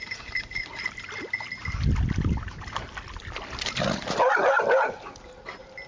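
A dog barking in a short burst about four to five seconds in, over the sound of a dog wading through shallow stream water.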